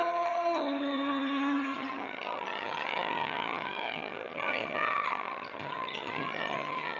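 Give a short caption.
Basketball dribbled on a hardwood gym floor during play, under a steady mix of crowd and player voices calling out in the gym.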